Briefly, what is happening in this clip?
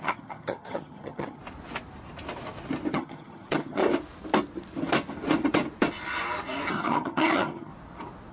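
Heat-warped sheet-metal parts of a camping wood stove and its flue pipe being forced together by hand: repeated metal scraping, knocks and clanks, because the warped pieces will not fit easily.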